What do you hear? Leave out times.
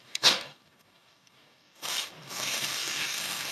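Aerosol chain-lube spray can hissing through its straw onto a motorcycle drive chain: a short first burst.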